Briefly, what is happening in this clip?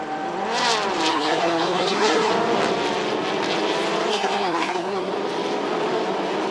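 A pack of Formula Renault 2.0 single-seaters racing, their four-cylinder engines revving high with the pitch rising and falling as they accelerate, change gear and pass.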